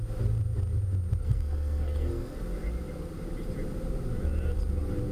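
Steady low rumble of a passenger van's engine and road noise, heard from inside the cabin, with faint voices in the background.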